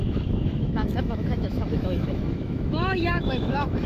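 Steady low rumble of wind buffeting the microphone on a moving open-sided rickshaw, with women's voices talking briefly over it about a second in and again near the end.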